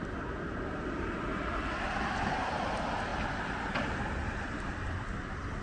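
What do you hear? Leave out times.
City road traffic: a steady hum of cars.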